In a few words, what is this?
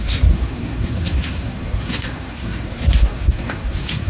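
barley stalks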